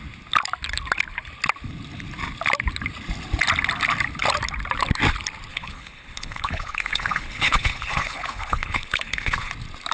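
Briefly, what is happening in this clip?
River water splashing and gurgling around a camera held at the surface of a fast-flowing river, with frequent sharp slaps of water against it.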